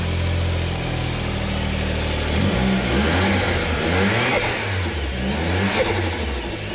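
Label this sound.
van engine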